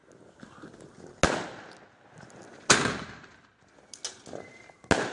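Weco Saphir Premium bombette battery firing: three loud bangs of bombette shots bursting, at uneven intervals, each echoing away, with a few fainter pops between.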